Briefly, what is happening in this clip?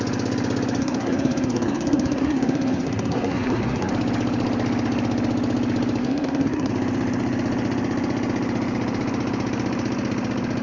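Engine of a small wooden river boat running steadily under way, a loud continuous drone whose pitch shifts slightly a few times.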